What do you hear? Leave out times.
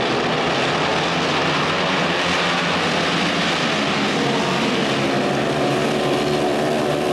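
Flat-track racing motorcycles' engines running hard, the pitch rising and falling as the bikes accelerate and back off for the turns.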